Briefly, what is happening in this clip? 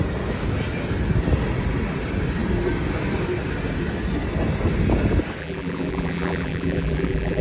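Freight train of hopper cars rolling past close by: a steady heavy rumble and clatter of steel wheels on the rails.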